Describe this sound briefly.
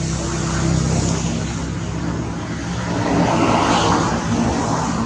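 A motor vehicle going past.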